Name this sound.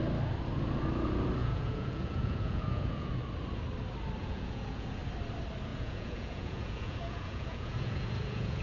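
siren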